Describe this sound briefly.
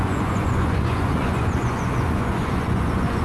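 Steady outdoor background noise with scattered short chirps of small birds.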